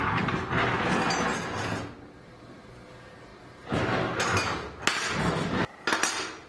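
Metal clattering and scraping on a workbench in two spells, the second made of several short knocks.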